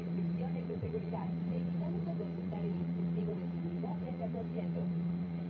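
Airliner cabin during taxi: a steady low hum from the aircraft, with indistinct voices of other passengers talking over it.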